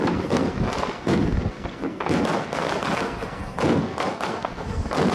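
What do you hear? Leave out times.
Aerial fireworks bursting overhead: many sharp bangs and crackles in quick, overlapping succession.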